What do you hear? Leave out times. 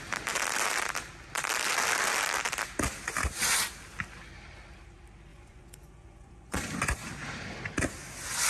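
Aerial fireworks bursting overhead.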